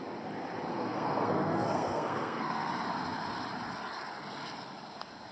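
A motor vehicle passing on the highway beside the shoulder: tyre and engine noise swells to its loudest about a second in, then fades slowly as it drives away.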